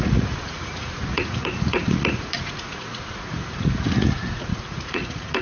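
Sharp metallic taps on a spark plug, its side electrode being tapped down to close the gap. There are five quick taps, then two more a few seconds later.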